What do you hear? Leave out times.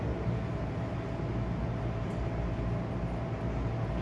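MTR M-Train electric multiple unit running, heard from inside the car by the door: a steady rumble of wheels and motors with a thin whine held at one pitch.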